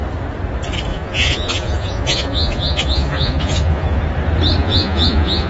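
A small bird chirping: short high notes repeated about four a second, in a run about halfway through and another near the end. A few sharp clicks of twigs and branches being handled come before the chirps.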